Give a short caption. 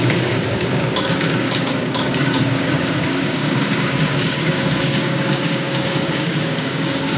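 H0-scale model tram running on its track: a steady hum and whine from its small electric motor over the rolling of metal wheels on the rails.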